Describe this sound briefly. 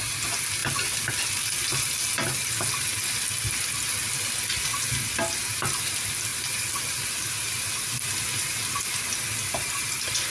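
Diced green pepper and garlic sizzling steadily in hot oil in a frying pan.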